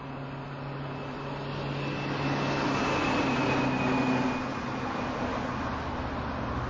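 Traffic on a flooded street: a steady low engine hum under a rushing noise of vehicles moving through water, building to its loudest about three and a half seconds in and then easing off.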